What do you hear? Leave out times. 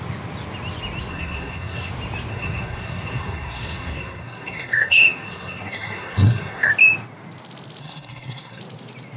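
Outdoor natural ambience of small birds chirping and insects trilling over a low rumble.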